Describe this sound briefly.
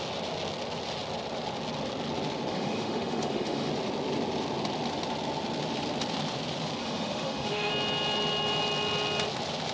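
Steady road and traffic noise.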